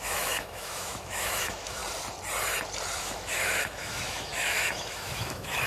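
Hand air pump inflating an inflatable kayak: a rhythmic rush of air with each stroke, about one stroke a second, often with a click as a stroke begins.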